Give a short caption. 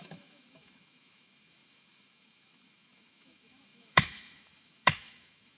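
Batoning wood with a fixed-blade knife: a wooden baton strikes the spine of the knife as it is driven through a short log.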